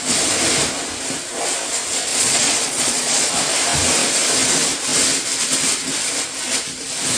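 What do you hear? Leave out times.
Packing paper rustling and crinkling continuously as a boot is dug out of its box.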